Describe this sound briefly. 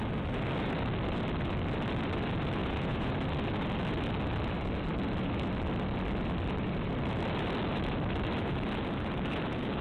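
The engine of a radio-controlled model Sopwith Camel, heard together with rushing air from a camera mounted on the plane in flight; loud and steady.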